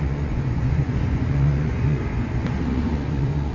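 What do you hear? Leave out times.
A running engine: a steady low rumble with a hum that swells and fades.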